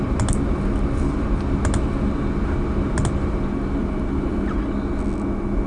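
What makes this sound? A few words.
computer mouse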